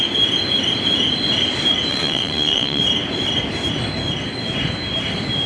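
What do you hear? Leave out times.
BNSF freight train rolling past.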